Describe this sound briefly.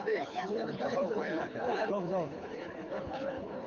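Many people talking at once: the chatter of a busy market crowd.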